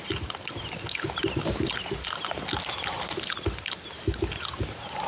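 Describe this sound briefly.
Close-up mouth sounds of people eating roasted sweet potato and taro by hand: irregular wet chewing, lip-smacking and clicks, with a faint steady high tone behind.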